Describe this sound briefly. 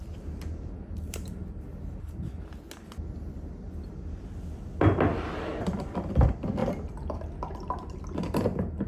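Hands handling kitchen storage containers and glass bottles on a countertop.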